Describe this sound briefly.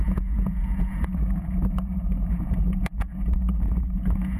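A vehicle's engine running steadily at speed over a dirt track, with heavy low rumble on the microphone.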